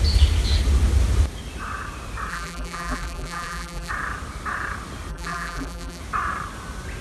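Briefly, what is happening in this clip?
A low rumble of wind on the microphone with a few high bird chirps.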